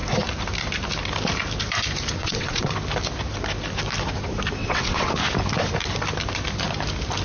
small dog eats pieces of cucumber and carrot
As I heared our doog eating the crunchy vegetables, I quick got my Zoom H4n to record it. The maybe some noise of a fly or traffic in the background, but the internal mics were very close to the food-bowl. I had some issue when I came very close as the dog tried to eat as fast as possible, so i prefered to lay the recorder on the ground and kept away with my arm so the eating could be more relaxed. But the dog gobbled anyway in a fast way. Enjoy the soundscape. Maybe use it for ASMR ;-)